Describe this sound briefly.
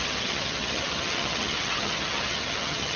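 A tall waterfall falling into its plunge pool: a steady, unbroken rush of falling water.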